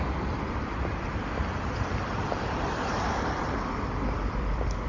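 Road traffic noise from cars driving past close by, a steady rush of tyres and engines that swells as one car passes about three seconds in.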